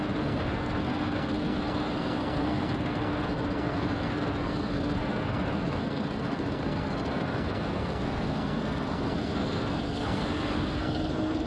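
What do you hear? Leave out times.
Yamaha Banshee 350 quad's twin-cylinder two-stroke engine running under way at a steady, moderate pace.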